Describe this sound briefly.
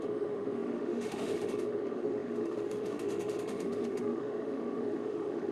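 Pfaff 1245 industrial walking-foot sewing machine, driven by a clutch motor, running steadily as it stitches.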